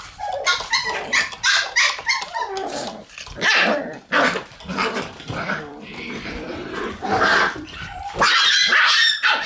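Shiba Inu puppies barking over and over in short, high calls.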